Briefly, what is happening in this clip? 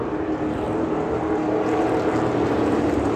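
A field of Thunder Car race cars running laps on a short paved oval.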